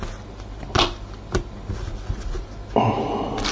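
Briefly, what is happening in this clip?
A few light taps.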